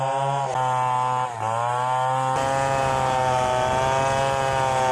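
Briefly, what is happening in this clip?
Stihl 070 two-stroke chainsaw ripping lengthwise through a squared log, held at full throttle under load, its pitch sagging and recovering as the bar bites.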